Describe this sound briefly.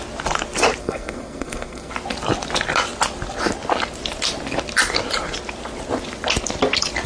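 A person chewing and biting food close to the microphone, with many sharp, irregular clicks and crunches.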